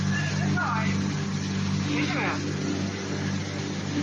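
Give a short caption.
A single facer corrugated cardboard production line running with a steady low machine hum made of several held tones.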